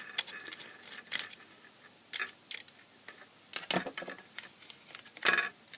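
Light clicks and taps of a small screwdriver and fingers handling a plastic mosquito-killer case and its circuit board. A few louder knocks come about two, three and a half and five seconds in.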